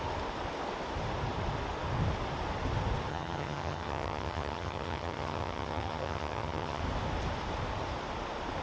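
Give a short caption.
Stream water rushing steadily over rocks in a shallow rapid.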